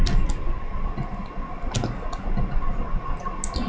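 Computer keyboard keys clicking irregularly as code is typed, a few scattered keystrokes.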